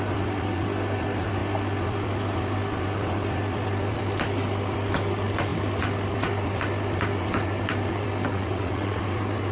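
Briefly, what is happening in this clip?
Water at a rolling boil in a pot.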